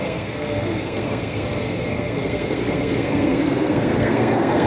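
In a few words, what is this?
motorcycle engine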